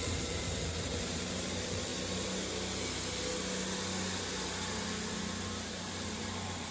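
Underfloor diesel engines of a two-unit Class 158 diesel multiple unit running under power as the train pulls out of the platform, a steady deep engine note that eases off a little toward the end.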